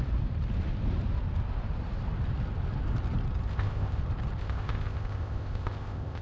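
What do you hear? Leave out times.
Steady low rumble of wind buffeting the microphone and road noise while riding along.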